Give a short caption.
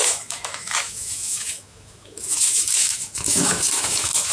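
Sheets of decorative paper rustling and crinkling as they are handled, lifted and laid down.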